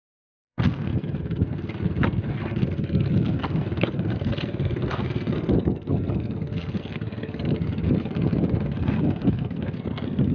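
A trammel net being hauled by hand over a small fishing boat's side, with scattered light knocks over a steady low rumble of the boat and wind on the microphone. The sound cuts in about half a second in, after dead silence.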